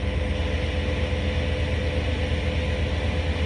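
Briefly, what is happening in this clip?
Diesel engine of a truck-mounted crane running steadily.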